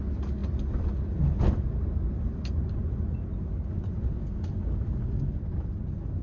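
Honda Brio driving, heard from inside the cabin: a steady low rumble of engine and road noise, with a few light clicks and knocks.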